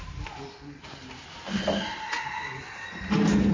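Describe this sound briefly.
A sheet-metal electrical cabinet door being handled and opened.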